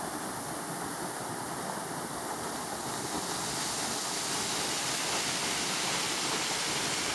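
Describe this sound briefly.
Waterfall: a steady rush of falling water, its hiss turning brighter and duller a few times.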